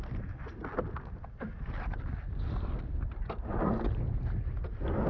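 Wind buffeting the camera microphone, with scattered knocks and two longer bursts of scraping, about four and five seconds in, as the jet ski's hull is rocked and slid on the ice.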